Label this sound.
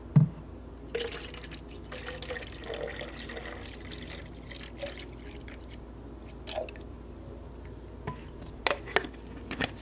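pouring water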